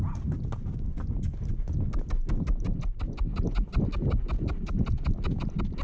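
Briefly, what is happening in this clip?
Horses' hooves clip-clopping at a walk on a dry, stony dirt trail, a quick, steady run of hoofbeats over a low rumble.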